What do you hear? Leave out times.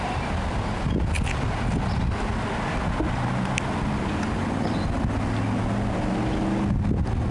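Wind buffeting the camera microphone: a steady low rumble.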